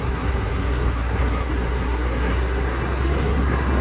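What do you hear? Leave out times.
Big farm tractor diesel engines working hard as they tow mud-stuck trucks out on tow straps, running steadily under load.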